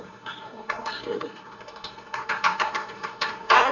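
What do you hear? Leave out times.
Computer keyboard typing.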